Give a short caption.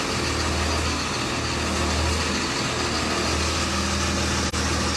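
Diesel engine of a Cat 320E tracked excavator running steadily with a low hum.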